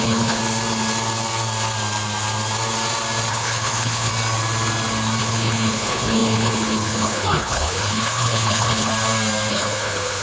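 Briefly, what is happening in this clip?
Air-powered random orbital sander running steadily while dry-sanding body filler on a car door.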